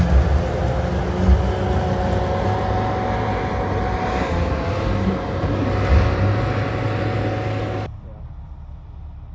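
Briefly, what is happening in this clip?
Sherp amphibious off-road vehicles' diesel engines running under load and revving up and down.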